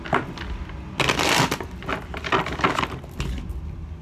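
A deck of tarot cards being shuffled by hand: a sharp click about a third of a second in, a dense burst of card rustling around a second and a half, then a few shorter card snaps.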